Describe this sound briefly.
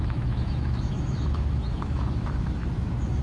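Outdoor mountain ambience with a steady low rumble of wind on the microphone.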